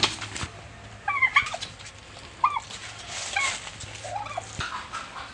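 Domestic turkeys calling in short, sharp notes, in clusters about a second apart. A couple of sharp knocks come in the first second.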